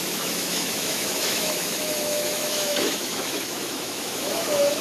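Steady mechanical din of slaughterhouse crate-handling machinery beside a loaded poultry transport truck. A thin high squeal sounds for about a second around two seconds in and again briefly near the end, with a light knock about three seconds in.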